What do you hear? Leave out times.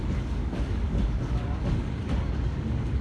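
Twin ALCo diesel locomotives passing close by with a heavy low engine drone. A long rake of covered freight wagons follows, rolling past with repeated clicking of wheels over rail joints.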